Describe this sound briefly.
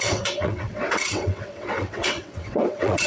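Hoover front-loading washing machine tumbling a wet load of laundry: irregular clanks and knocks as the clothes drop in the drum, over a faint steady motor hum.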